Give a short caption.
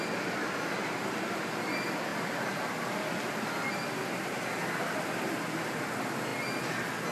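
Steady, even background din of a gym, with no distinct clanks of the weight stack.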